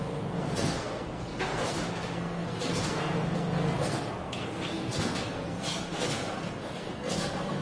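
Metal-workshop noise: a machine hum with a steady low tone that comes and goes, under repeated clanks and scrapes of stainless steel sheet-metal dish-rack panels being handled at a press brake.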